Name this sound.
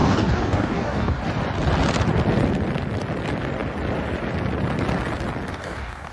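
road noise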